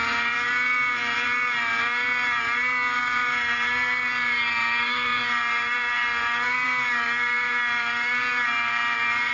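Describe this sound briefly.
Snowmobile engine running hard under load while sidehilling up a snow slope, its pitch wavering constantly as the throttle is worked.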